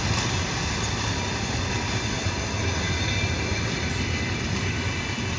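Passenger coaches rolling past on steel wheels, a steady rumble and hiss of wheels on rail that slowly fades as the train moves away.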